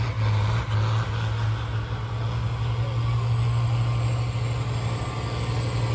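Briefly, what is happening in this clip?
New Holland TM120 tractor's diesel engine running hard under full load as it pulls a sled down the track.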